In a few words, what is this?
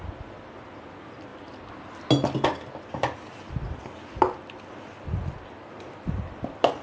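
mixing bowl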